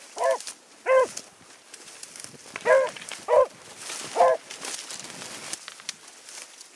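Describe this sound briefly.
Beagle baying while running a hare's line: about ten short, high barks in three bunches, each with a quick rise and fall in pitch. Dry brush rustles and crackles steadily throughout.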